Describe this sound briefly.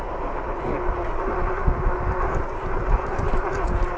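Riding noise on a Lectric e-bike under way: wind buffeting the microphone and road rumble, with a steady hum.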